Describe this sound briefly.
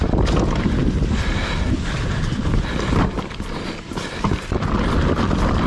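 Santa Cruz Megatower enduro mountain bike running down a dry, leaf-covered dirt trail: tyres rolling over leaves and stones.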